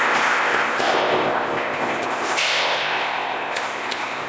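Ice hockey play in an indoor rink: a steady scraping hiss of skate blades on the ice, with a few sharp clacks of sticks and puck.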